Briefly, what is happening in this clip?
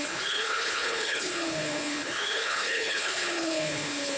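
Handheld rotary tool with an abrasive cut-off disc cutting a small metal part. It gives a loud, high whine.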